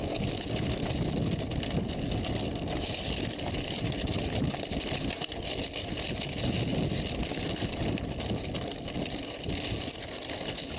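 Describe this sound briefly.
Mountain bike ridden over loose volcanic rock and gravel, heard up close on the bike: a steady crunching of tyres on stones mixed with the rattle and knocks of the frame and parts over the rough ground.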